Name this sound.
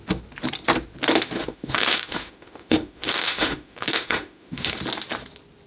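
slime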